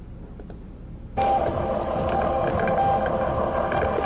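Thermal label printer feeding and printing a shipping label. It starts suddenly about one and a half seconds in with a loud, steady motor whine and whir.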